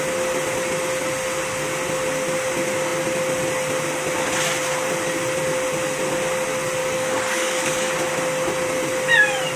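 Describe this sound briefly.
Pet grooming blower (high-velocity dryer) running steadily through its hose, a constant motor whine with rushing air, as it blows out a cat's coat.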